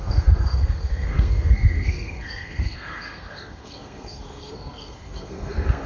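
Garden birds chirping and calling, with gusts of wind rumbling on the microphone through the first half and again near the end.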